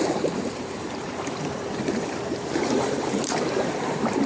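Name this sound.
waves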